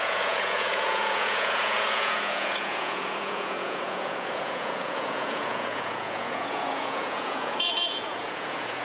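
Old truck and tractor engines running as they drive past close by, with tyre and engine noise. A short, high horn toot about seven and a half seconds in.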